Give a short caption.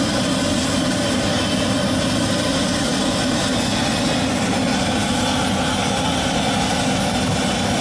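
Jalebi frying in a wide karahi of hot oil.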